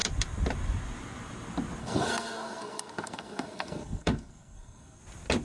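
A plastic wheel-well fender liner being pried at with a screwdriver and pulled by hand to free it from its retaining clips: scraping and clicking of plastic, with two sharp clicks about four and five and a half seconds in.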